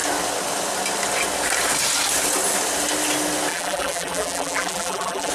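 Crackling and snapping of twigs, leaves and pine needles under the tyres of a Toyota FJ40 Land Cruiser creeping over a forest floor, with scattered sharp clicks and a louder rush of brushing noise about one and a half seconds in.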